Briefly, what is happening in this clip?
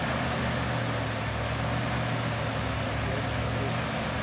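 A Land Rover Defender's engine working in low gear through a rocky creek crossing.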